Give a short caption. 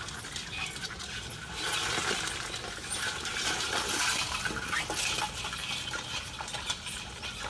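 Live crabs' legs and claws clicking and scraping on a metal basin.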